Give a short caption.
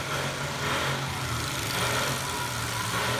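Demolition derby truck engines running at speed in the arena.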